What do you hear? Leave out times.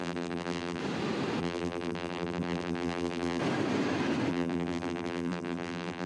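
Freight train of mostly empty flatcars rolling past.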